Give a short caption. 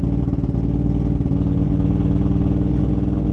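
Mazda 13B two-rotor rotary engine running at steady revs, heard from inside the car's stripped cabin.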